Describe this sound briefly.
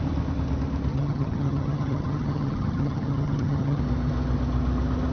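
Piper Super Cub's piston engine and propeller running at low power, heard from inside the cabin while taxiing on grass.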